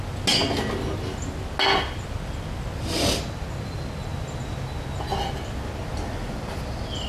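Sharp metal clinks from a bolt and nut being worked by hand into a push mower's self-propel mount. Two clicks come, the louder about one and a half seconds in, then a brief rustle of handling.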